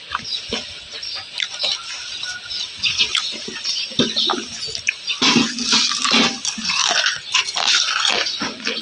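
Fuljhuri pitha deep-frying in a wok of hot oil, a steady crackling sizzle, with metal utensils clinking and scraping against the wok; the knocks come more often and louder in the second half.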